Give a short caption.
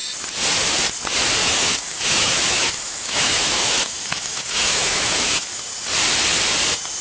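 Metal lathe turning an aluminium bush.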